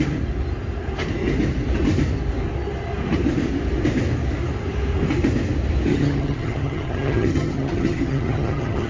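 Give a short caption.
Loaded autorack freight cars of a mixed auto train rolling past at speed: a steady, loud rumble with the wheels clicking and clattering on the rails.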